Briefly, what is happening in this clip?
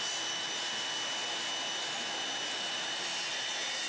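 A table-mounted power saw with a dust-extraction hose running steadily while a board is fed into the blade: a loud, even, high-pitched motor whine over a rushing noise.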